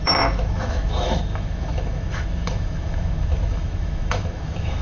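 Steel spoon knocking against a steel pot while stirring milk and rice for kheer: one sharp, ringing clink about a quarter second in, then a few faint taps. A steady low hum runs underneath.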